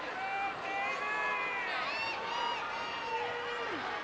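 Crowd chatter: several indistinct voices talking over one another.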